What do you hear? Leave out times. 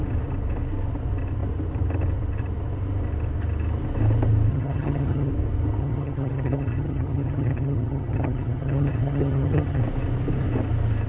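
Off-road vehicle's engine running steadily as it drives a rough dirt trail.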